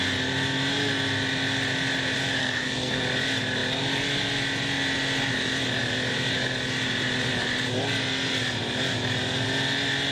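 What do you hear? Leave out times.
Yamaha Nytro snowmobile's four-stroke three-cylinder engine running under way.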